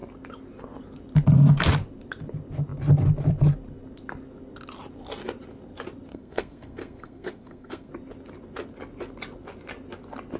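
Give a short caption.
A person chewing food close to the microphone, with soft wet clicks and light crunches.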